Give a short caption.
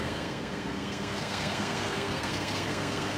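Steady hum of an indoor aquarium hall, the kind made by air conditioning and tank equipment.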